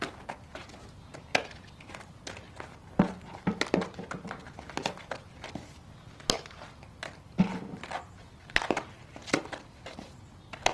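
Softballs smacking into leather gloves and shoes scuffing on infield dirt during a fielding and throwing drill: a string of sharp smacks at irregular spacing, some with a duller thump.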